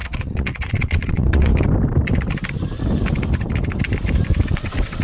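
Rapid typing clicks, about ten keystrokes a second with a short pause about two seconds in, over a steady low rumble.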